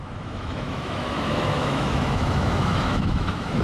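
A Kia Rio sedan drives toward the microphone across a parking lot: engine and tyre noise grow steadily louder as it approaches.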